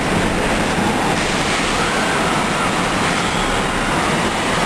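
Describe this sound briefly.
Super typhoon winds and driving rain, a steady, unbroken rushing noise.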